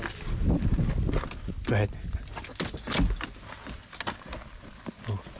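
Keys jangling, then the clicks and knocks of a car door being opened, with footsteps on gravel.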